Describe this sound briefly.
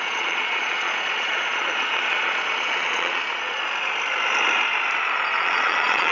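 Electric whine of 1:14-scale RC hydraulic construction models, the hydraulic pump motors rising and falling in pitch as the machines work.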